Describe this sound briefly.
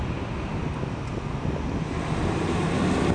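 1928 Melbourne W2-class electric tram running past.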